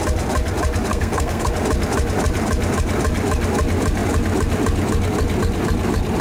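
Engine of a vintage steel-wheeled tractor running slowly, with a steady, even beat of firing strokes.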